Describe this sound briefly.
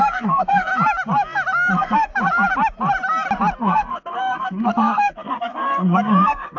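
Canada goose calls blown by hunters: a fast, almost unbroken run of short honks and clucks, calling to turn a small flock of Canada geese back toward the decoys.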